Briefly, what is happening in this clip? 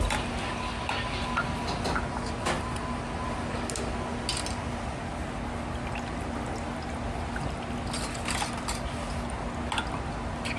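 Canned green peas draining in a wire-mesh strainer over a stainless-steel sink: canning liquid trickling and dripping through, with scattered small ticks. A steady low hum runs underneath.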